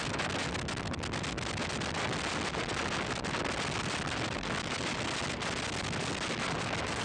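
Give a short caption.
High wind, sustained over 100 km/h, blasting across a phone's microphone: a loud, steady rush of noise with a heavy low rumble and no let-up.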